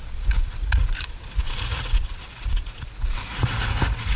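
A few sharp clicks and knocks over a low rumble: handling noise as a freshly landed largemouth bass is held up in a boat.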